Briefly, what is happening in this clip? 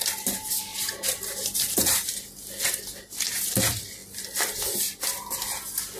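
Play dough being kneaded by hands in plastic gloves on a stone countertop: irregular soft thumps of the dough pressed on the counter, mixed with crinkling of the gloves.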